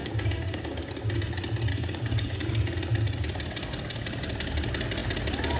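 Tabla played fast in a rela, the bass drum giving a dense, rolling low rumble of rapid strokes that imitates a steam train and the rhythm of its coaches. Near the end a higher tone slides upward over the drumming.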